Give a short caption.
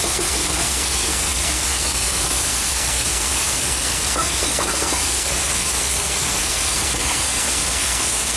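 Steady hiss of steam escaping around the cylinders of Southern Pacific GS-4 4-8-4 steam locomotive #4449.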